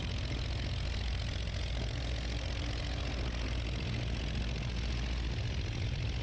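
Verner 3V three-cylinder air-cooled radial aircraft engine running steadily.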